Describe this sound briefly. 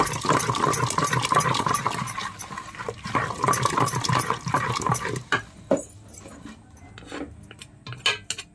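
Wooden masher working amaranth leaves and tamarind water into a wet chutney in an aluminium pot.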